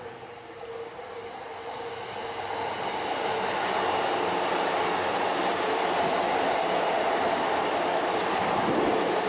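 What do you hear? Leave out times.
JR East E235 series electric multiple unit running past on the rails.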